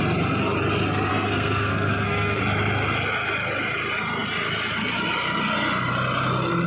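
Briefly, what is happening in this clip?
John Deere 5310 tractor's three-cylinder diesel engine running as it pushes a front-loader grapple into a pile and lifts.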